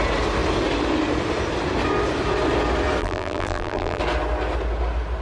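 Amtrak 75 passenger train passing close by: the last coaches and the rear power unit run by, their wheels clattering on the rails. The train noise eases slowly as it pulls away.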